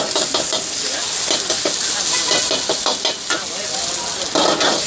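Stir-fry sizzling steadily in a hot wok, with a metal ladle knocking and scraping against the wok in irregular strokes as bean sprouts, bok choy and egg are tossed.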